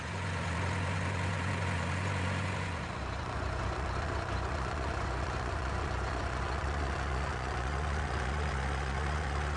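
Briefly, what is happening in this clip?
Heavy engine idling steadily.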